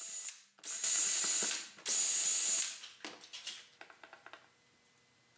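18-volt cordless drill running in three short bursts, its bit cutting into a quarter-inch plexiglass sheet, followed by a few faint clicks.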